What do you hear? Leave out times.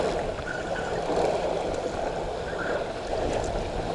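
Steady wash of surf at the shoreline with wind on the microphone, under a low hum that comes and goes.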